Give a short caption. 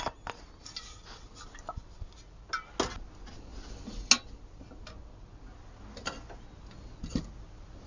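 Irregular clinks and knocks of metal cookware and cutlery being handled while a coffee is made.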